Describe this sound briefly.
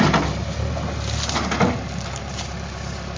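A JCB 3DX Eco backhoe loader's diesel engine runs steadily as the machine works.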